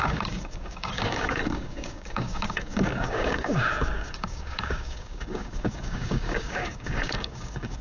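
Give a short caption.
Handling noises inside a parked car: irregular clicks, knocks and rustling close to the microphone.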